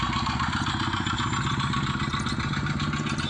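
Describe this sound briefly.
Small engine of a miniature working-model cement concrete mixer running steadily, with a fast, even beat.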